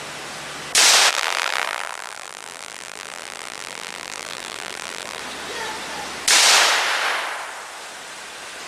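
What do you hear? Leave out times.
Four gunshots.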